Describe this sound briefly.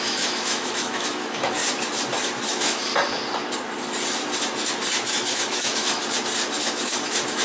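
Wet perlite refractory mix crunching as it is rammed down into a steel coffee can with a wooden stick: a quick, uneven run of gritty crunches and scrapes.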